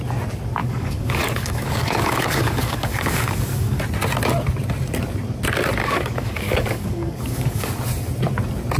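Blister-packed lighters being handled and pulled from metal pegboard hooks: scattered plastic rustles and clicks over a low steady hum, with one louder thump about eight and a half seconds in.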